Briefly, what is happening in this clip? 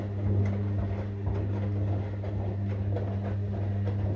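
Sangiorgio S5510I front-loading washing machine's drum tumbling sheets in water: the motor hums steadily under sloshing and churning.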